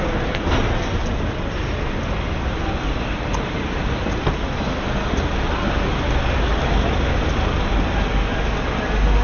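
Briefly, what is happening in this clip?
City street ambience.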